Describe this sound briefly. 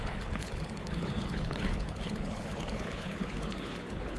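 Spinning reel being wound against a hooked sea trout, its gears giving a fine rapid ticking, with wind rumbling on the microphone.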